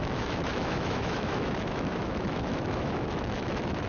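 Speedboat running fast across open water, with wind buffeting the microphone: a loud, steady rush of wind, water and motor.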